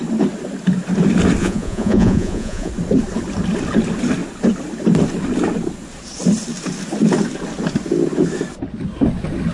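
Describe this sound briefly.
Small waves slapping irregularly against the hull of a small boat drifting at sea.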